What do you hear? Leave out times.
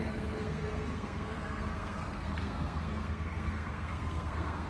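Steady road traffic rumble.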